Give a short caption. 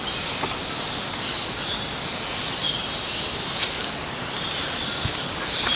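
Forest insects and birds calling continuously, a high busy chatter over a soft hiss, with a few sharp light clicks scattered through.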